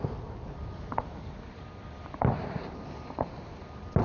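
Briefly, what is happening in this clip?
Aerial firework shells bursting: about ten sharp bangs at irregular intervals, some close together in pairs, each trailing off in a short echo.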